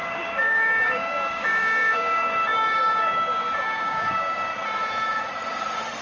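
Private ambulance siren sounding, its notes alternating about every half second, growing a little fainter near the end.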